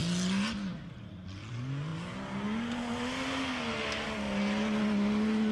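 Jeep Cherokee (XJ) race truck's engine revving hard: it climbs, drops back about half a second in, then climbs again and holds high and steady near the end. Over it runs a hiss of the tires spinning and throwing dirt.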